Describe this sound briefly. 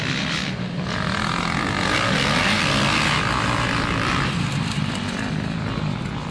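Motocross bike engines running and revving on a dirt track, their pitch rising and falling as the riders open and close the throttle.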